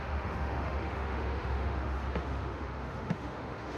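Steady low outdoor rumble, like distant traffic or wind on a phone microphone, with a single sharp click a little over three seconds in, after which the rumble drops off.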